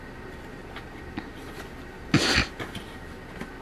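A single short cough about halfway through, with a few faint clicks of small objects being handled around it.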